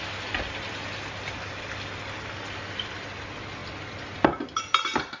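Hot frying pan of browned chicken and potatoes sizzling steadily as water is poured in. About four seconds in come a few sharp clinks and knocks with a short ring, then the sizzle drops away suddenly.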